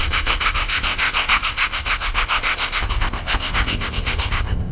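Charcoal pencil being sharpened on a sandpaper block: quick, even back-and-forth rubbing strokes, about eight a second, as the wood and charcoal tip are sanded to a long point. The strokes stop shortly before the end.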